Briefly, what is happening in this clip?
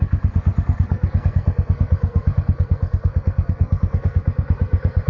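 1988 Honda XBR 500's single-cylinder 500 cc engine idling steadily right after start-up, with an even, regular beat of exhaust pulses.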